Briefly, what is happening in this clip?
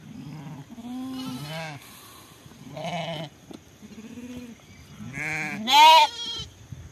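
A flock of sheep and goats bleating, several animals calling one after another and sometimes overlapping.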